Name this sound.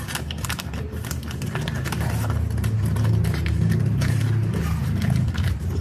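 parchment paper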